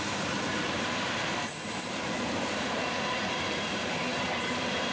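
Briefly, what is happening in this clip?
Freight train cars, covered hoppers and tank cars, rolling past close by: a steady rumble and rattle of steel wheels on rail.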